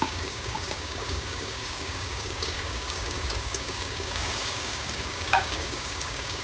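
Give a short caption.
Chopped leeks, carrots and chicken sizzling in butter and olive oil in a pot, with a steady frying hiss. A utensil clinks and scrapes against the pot as the vegetables are stirred.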